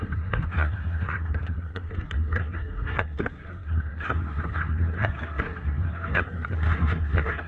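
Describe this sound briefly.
Wind buffeting the microphone of a camera on a Laser dinghy's deck, a steady heavy rumble, with choppy water slapping and splashing against the hull in many short slaps.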